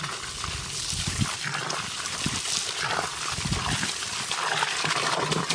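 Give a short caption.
Post-hole auger boring into dirt: an irregular, continuous scraping and crunching of soil and grit against the turning blade, with dull low knocks mixed in.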